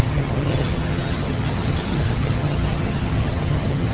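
A pause with no speech, holding only a steady low hum with faint hiss: the background noise of the hall picked up through the microphone.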